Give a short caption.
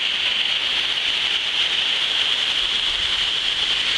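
Water pouring over a low dam and rushing through rocky rapids: a loud, steady rush.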